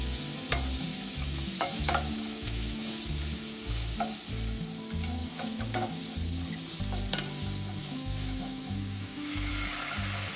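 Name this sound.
frying vegetables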